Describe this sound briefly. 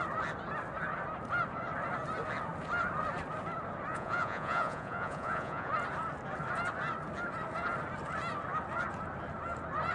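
A huge flock of snow geese calling together: a dense, unbroken din of many overlapping honks.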